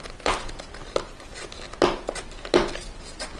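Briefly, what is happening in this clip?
Fingernails picking and scratching at a clear plastic seal sticker on a small cardboard box.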